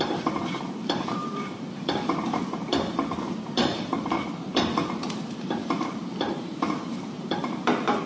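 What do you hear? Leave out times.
Slotted plastic spatula stirring chopped onion and celery in a nonstick frying pan, with irregular scrapes and taps against the pan, over a steady low hum.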